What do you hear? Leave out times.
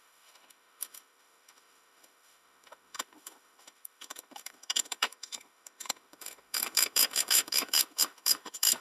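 Small metal clicks and taps of nuts and washers being fitted by hand onto the studs of a cast aluminium coffee-maker base.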